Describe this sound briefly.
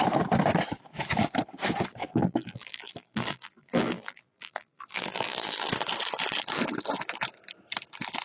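Handling of a cardboard trading-card box and its cellophane-wrapped packs: irregular rustling, scraping and knocking.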